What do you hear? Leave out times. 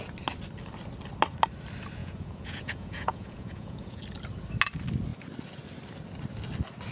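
Wooden pestle knocking and mashing wet chili sauce in a wooden mortar: a few sharp, unevenly spaced knocks over a steady low rumble.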